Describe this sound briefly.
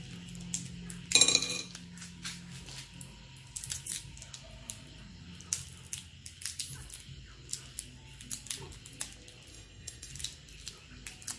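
Hard candies being unwrapped by hand: plastic wrappers crinkling, with sharp clicks as candies knock against a ceramic plate.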